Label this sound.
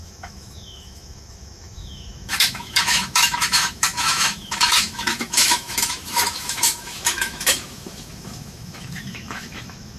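metal flask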